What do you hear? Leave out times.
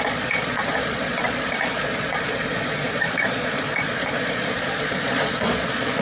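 Vegetables and shredded chicken sizzling steadily in a hot cast-iron skillet while a wooden spatula stirs and clicks against the pan.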